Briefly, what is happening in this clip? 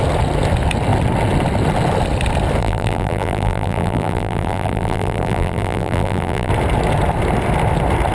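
Steady rushing wind noise on the microphone of a camera mounted on a moving road bicycle, a loud even low rumble that does not change.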